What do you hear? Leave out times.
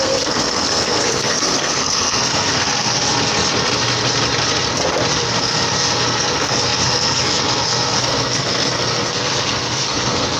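Motor-driven clay mixer running steadily while it works wet clay, with a few short knocks.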